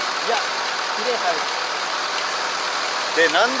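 Kubota ARN460 combine harvester's diesel engine running steadily as the machine travels along the road. A voice speaks briefly now and then, and louder near the end.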